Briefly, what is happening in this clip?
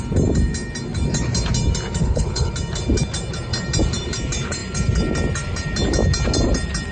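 Railroad grade-crossing warning bell ringing rapidly over the low rumble of a train. A few heavy thumps come through.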